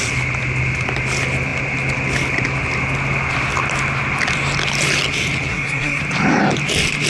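Raccoons foraging and chewing: scattered small clicks and crunches over a steady high drone and a low hum, with one louder, brief, low sound about six and a half seconds in.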